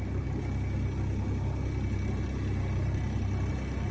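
Outboard motor running steadily as the boat moves along, with a continuous rush of water and wind over it.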